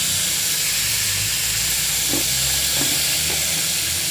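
Salted dried fish frying in hot oil in a wok: a steady sizzling hiss, with a few faint pops.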